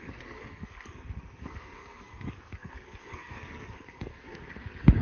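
Wind buffeting the microphone outdoors: an irregular low rumble over a steady hiss, with one sharp knock about five seconds in.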